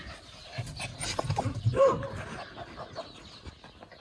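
A wolf pup gives one short whine, rising then falling in pitch, about two seconds in.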